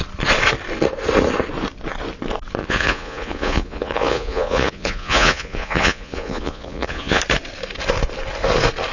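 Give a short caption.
Biting and chewing a frozen foam ice donut: dense, irregular crunching and crackling, bite after bite.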